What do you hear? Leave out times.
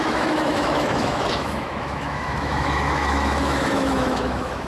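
Road traffic passing on the adjacent multi-lane road: about four vehicles swell and fade in turn, the last with a deep rumble. Wind rushes over the microphone as the rider moves.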